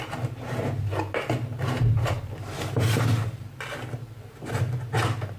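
A flat blade scraping around the inside walls of a metal loaf pan in short, irregular strokes, loosening a baked cake where it sticks to the sides.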